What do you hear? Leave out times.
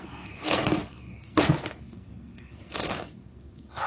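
Pink slime being kneaded and pulled by hand, giving crackling, squishing noises in several short bursts.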